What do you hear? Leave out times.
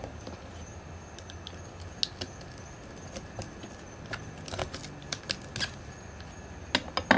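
A yellowtail snapper being cleaned on a plastic cutting board.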